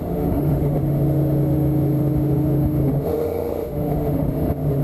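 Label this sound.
car engine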